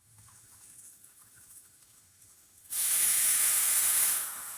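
Kitchen faucet water pouring onto leafy greens in a plastic colander in a steel sink: a faint hiss at first, then a sudden loud rush of water about three seconds in that eases off near the end.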